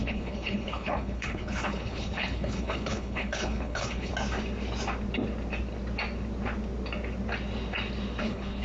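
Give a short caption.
A person eating with chopsticks.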